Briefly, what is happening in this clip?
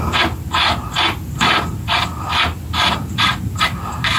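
A nut being run onto a car's lower control arm mounting bolt, left loose for now.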